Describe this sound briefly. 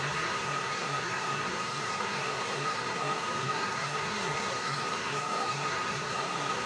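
Milling machine spindle running an indexable face mill through a facing pass across a metal block, a steady machine drone with a high whine and an even low pulsing.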